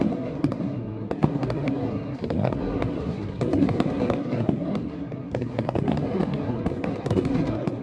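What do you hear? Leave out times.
Fireworks display: aerial shells and low-level effects bursting in a dense, continuous barrage of bangs and crackle with no pauses.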